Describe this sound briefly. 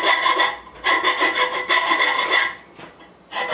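A hand file rasping across a steel rod clamped in a bench vise, in runs of quick strokes with short pauses between them, the rod ringing with a high tone under the file.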